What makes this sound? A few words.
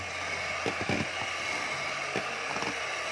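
hand mixer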